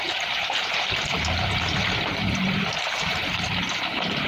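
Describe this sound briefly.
Marinated chicken kebab pieces deep-frying in hot oil: a steady, quiet sizzle with many small crackles, as more pieces go into the oil.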